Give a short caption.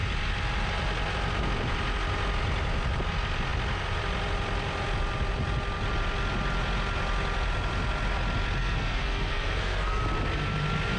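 John Deere 4066R compact tractor's three-cylinder diesel running steadily under way, with a faint whine. Heavy wind rumble on the roof-mounted camera.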